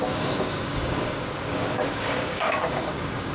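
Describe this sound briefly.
A few light metallic clinks and knocks as the engine and its mounts are shifted into place on the rubber engine mounts.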